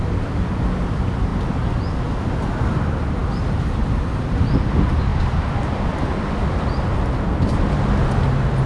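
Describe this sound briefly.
Street traffic noise with vehicle engines running steadily.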